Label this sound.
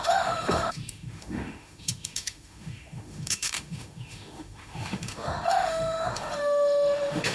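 rooster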